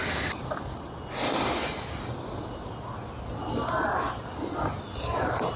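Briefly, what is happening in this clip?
Soft rustling and brushing of a hand moving over the surface of a large leaf.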